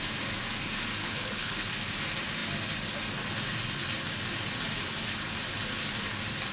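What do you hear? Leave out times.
Seer fish steaks shallow-frying in a cast-iron skillet: a steady sizzle of hot oil with small crackles and pops of spattering running through it.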